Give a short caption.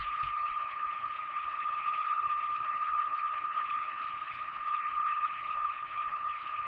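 Motorcycle engine idling steadily, with a steady high whine over a low hum.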